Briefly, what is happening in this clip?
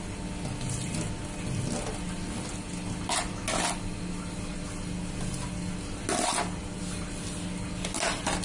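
A brush and a plastic container handled in a stainless steel sink while a cleaning paste is spread: a few scattered light knocks and clicks against the steel over a steady low hum.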